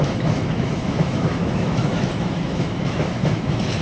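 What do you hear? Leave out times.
Container wagons of a long intermodal freight train rolling past on the main line: a steady rumble of steel wheels on rail, with irregular clattering peaks as the bogies pass over the track.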